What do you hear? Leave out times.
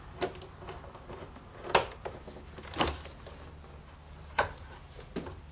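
Screwdriver loosening a hose clamp on a rubber air-intake boot: scattered light metal clicks and taps.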